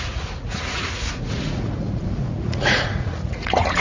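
Straw hand broom swishing around the inside of an earthen tandoor oven, sweeping out ash and embers: a run of soft brushing strokes, with two louder scrapes about three and four seconds in.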